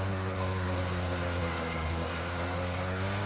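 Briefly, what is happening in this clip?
Diesel engine of a tracked bulldozer working under load while pushing over trees.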